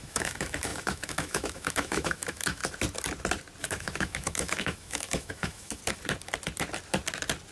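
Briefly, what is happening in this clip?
A cat working at a corrugated cardboard scratcher: a quick, irregular run of dry crackling clicks on the cardboard.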